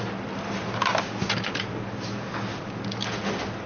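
A few light clicks and knocks, clustered about one to two seconds in with fainter ones later, over a steady low hum.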